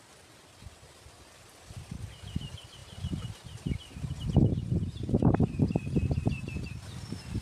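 A bird calling in two runs of quick, evenly repeated high chirps, over irregular low rumbling gusts on the microphone that grow louder from about one and a half seconds in.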